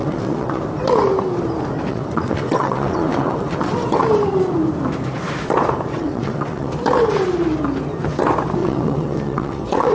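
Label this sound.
tennis rally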